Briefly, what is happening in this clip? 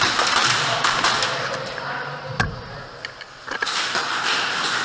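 Scattered sharp clicks and knocks, some in quick runs, from an airsoft player moving with rifle and gear through a plywood-walled indoor arena.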